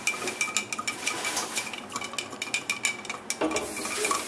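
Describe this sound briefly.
A metal spoon stirring salt into water in a glass mug, clinking and scraping rapidly against the glass.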